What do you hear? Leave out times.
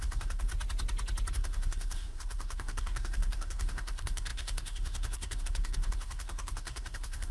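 A felting needle poking wool down through the backing into a dense foam mat, sped up into a fast, continuous run of light taps with a low thud under each.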